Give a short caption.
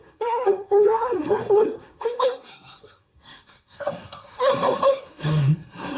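A woman laughing with her mouth stuffed with marshmallows: short breathy bursts.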